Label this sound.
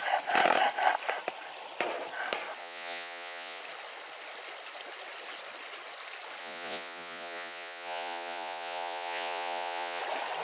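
river water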